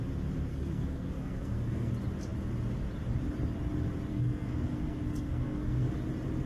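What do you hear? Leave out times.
A boat's engine running steadily at low speed with a low rumble while manoeuvring into a berth.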